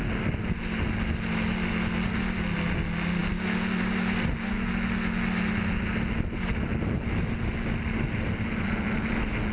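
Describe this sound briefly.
Tricopter's electric motors and propellers buzzing steadily right beside the onboard camera as it hovers, the pitch shifting slightly now and then as the throttle adjusts.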